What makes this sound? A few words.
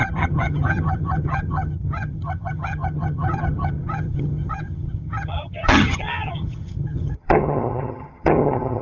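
goose call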